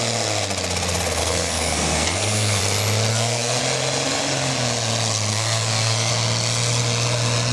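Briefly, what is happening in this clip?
Oliver 1750 tractor's six-cylinder diesel engine running flat out under load, dragging a weight-transfer sled.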